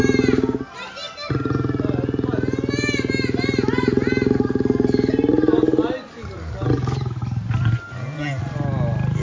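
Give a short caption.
White lions mating.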